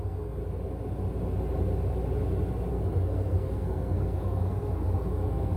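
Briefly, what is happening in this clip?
Steady running rumble of a moving Metro-North M8 electric railcar, heard from inside its small restroom.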